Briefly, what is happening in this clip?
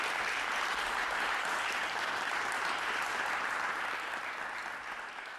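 Audience applauding.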